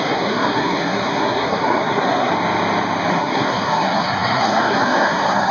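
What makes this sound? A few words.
power trowel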